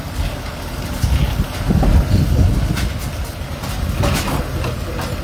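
A farm tractor's diesel engine runs under load as its rear forestry winch drags an old van through the brush, with a deep, uneven rumble. There is a sharp knock at the start and another near the end.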